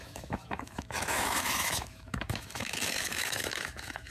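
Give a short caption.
Cardboard and paper packaging being opened by hand: repeated bursts of tearing and crinkling with small knocks, stopping and starting several times.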